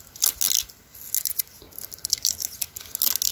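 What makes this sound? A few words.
grafting tape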